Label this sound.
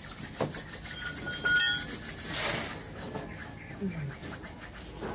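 rubbing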